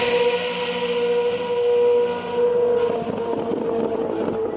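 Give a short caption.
Race car engines passing at speed. A car that has just gone by fades away with its high engine note dropping in pitch.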